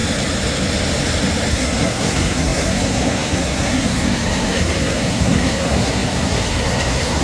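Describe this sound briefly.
A vehicle running steadily.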